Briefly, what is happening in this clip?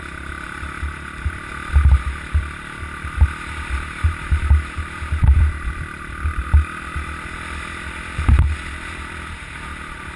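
Honda CRF100F's small air-cooled four-stroke single-cylinder engine running steadily while riding over rough, snowy ground.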